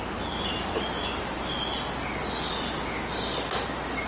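A single sharp metallic click about three and a half seconds in, from small pliers working the dial cord on the radio's tuning drum. Faint short chirps come and go in the background.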